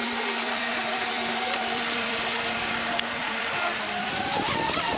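Racing powerboat engine running flat out across the water, a steady drone over a noisy hiss that drops away about four seconds in.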